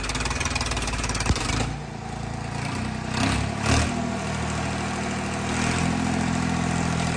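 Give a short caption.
Ford 3600 tractor's three-cylinder engine revving hard under load in third gear as the tractor strains to climb onto bricks placed under its tyres. The engine note rises and falls.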